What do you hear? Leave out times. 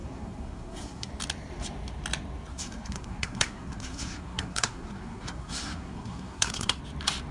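Small scissors snipping through a sheet of paper.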